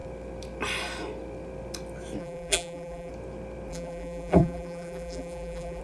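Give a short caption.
Wet eating sounds from a hot-sauce-coated fried chicken wing.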